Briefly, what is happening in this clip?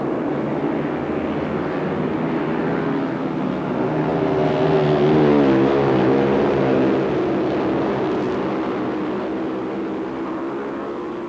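Several 500 cc single-cylinder speedway motorcycles racing flat out around the track.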